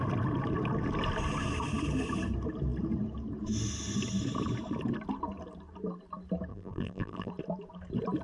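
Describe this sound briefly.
Scuba diver's regulator breathing, heard underwater.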